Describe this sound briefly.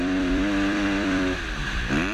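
Motocross bike engine revving hard along a dirt track, its pitch holding high.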